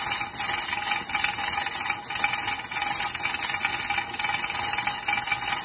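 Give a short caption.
Steam hissing steadily from the weighted pressure regulator of a Mirro 22-quart pressure canner held at 15 pounds pressure, with a few faint rattles from the weight.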